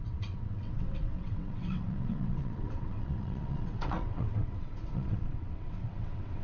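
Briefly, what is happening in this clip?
Cab interior of a CAF Urbos 100 tram in motion.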